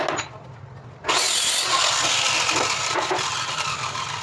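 Handheld electric circular saw switched on about a second in and run through laminated plywood, a loud motor-and-blade noise that slowly fades. A couple of light knocks come before it.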